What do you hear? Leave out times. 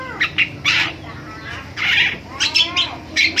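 Long-tailed shrike (pentet) singing: clusters of rapid, sharp notes and harsh chatter, with some gliding notes, in phrases separated by short pauses.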